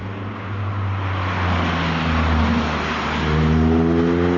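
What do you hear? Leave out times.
Lotus Elise sports car's four-cylinder engine, pulled hard through the gears. Its pitch climbs again and again and drops at each gearchange or lift, swelling loud as the car drives past and fading as it goes away.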